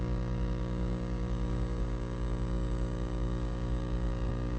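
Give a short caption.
Steady electrical mains hum from the sound system, a buzz with many evenly spaced overtones.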